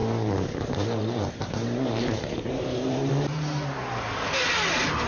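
Race car engines accelerating hard up a mountain road, the engine note rising and falling through gear changes. About three and a half seconds in, the sound cuts to a classic Mini racing car revving through a bend, with a rising whine.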